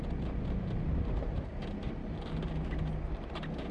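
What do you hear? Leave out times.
Off-road vehicle's engine running at low revs as it crawls over a rough, stony track, with many sharp clicks and cracks of stones under the tyres.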